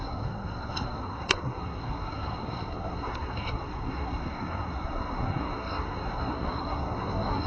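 Steady wind and water noise around a small kayak on open water, with a single sharp click about one and a half seconds in.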